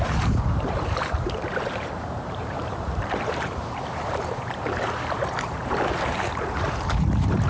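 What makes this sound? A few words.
wind noise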